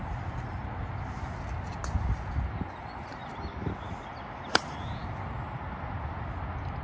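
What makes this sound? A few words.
golf swing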